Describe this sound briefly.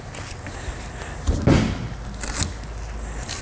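Small wire brush scrubbing rust scale off the pad slide areas of a brake caliper carrier, a run of short scratchy strokes.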